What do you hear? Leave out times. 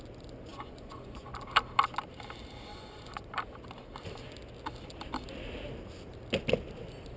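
Irregular sharp clicks and knocks.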